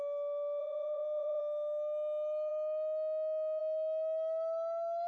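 A man's big, loud yell through cupped hands: one long held high note that creeps slowly upward in pitch, then lifts briefly and breaks off near the end.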